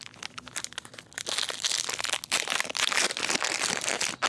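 Foil baseball card pack wrapper being crinkled and torn open by hand. Scattered crackles at first, then dense crackling from about one and a half seconds in.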